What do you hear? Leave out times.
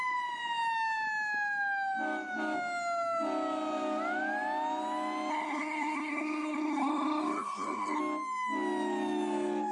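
Fire apparatus sirens wailing, the pitch sweeping slowly up and down.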